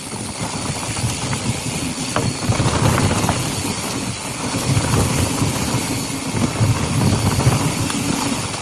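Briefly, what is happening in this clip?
Mountain bike riding fast on a dry dirt trail: a steady rush of wind on the microphone over the rumble of knobby tyres on dirt and leaves, with the bike rattling and clicking over bumps.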